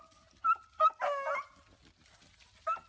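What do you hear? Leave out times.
A pack of beagles baying on a rabbit's trail: short, high yelps coming quickly, several dogs overlapping.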